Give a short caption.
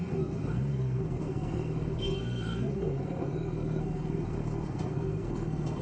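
Kawasaki Z900's inline-four engine running under way, its revs rising and falling in short blips a few times. Vehicle horns honk briefly several times over it.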